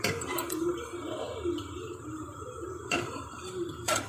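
A few sharp, widely spaced clinks of a metal serving utensil against a stainless steel plate as gravy is served, the loudest about three and a half seconds in.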